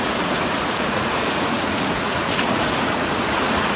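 Steady rush of a mountain spring stream, with water splashing as a person standing waist-deep in it scoops and throws water over himself; one short splash stands out about two-thirds of the way through.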